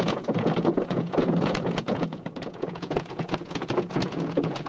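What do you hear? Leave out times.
Hail drumming on a car: a dense, rapid patter of hailstones hitting.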